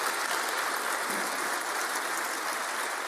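An audience applauding steadily with dense, even clapping.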